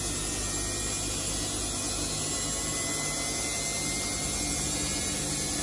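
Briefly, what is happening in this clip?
Samsung front-loading washing machine in its spin cycle.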